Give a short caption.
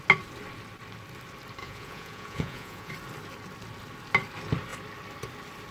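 Rice noodles and vegetables sizzling in a stainless steel pan while being stir-fried and tossed with tongs.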